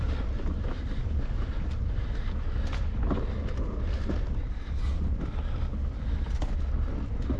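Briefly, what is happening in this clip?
Heavy wind rumble on the microphone with frequent clicks and rattling knocks, typical of a mountain bike ridden at speed over rough trail.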